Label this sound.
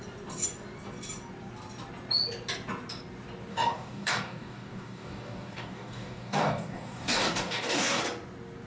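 home gym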